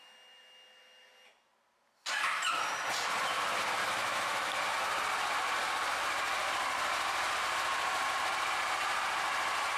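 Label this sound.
motorcycle engine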